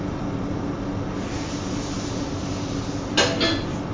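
A steady low electrical hum with a soft hiss that comes in about a second in and fades about two seconds later. A brief voice sound follows near the end.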